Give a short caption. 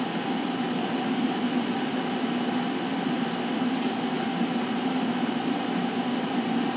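Steady machine hum with an even hiss, like a running fan or air conditioner, holding level throughout.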